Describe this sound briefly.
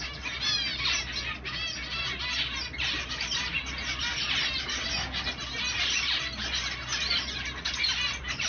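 Zebra finches calling: a continuous chatter of many short chirps from several birds.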